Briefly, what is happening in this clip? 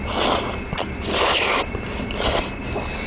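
Knife-cut kalguksu noodles slurped from chopsticks.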